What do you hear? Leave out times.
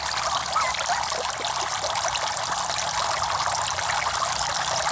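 Several small fountain jets splashing steadily into a shallow pond: a continuous trickle and patter of falling water.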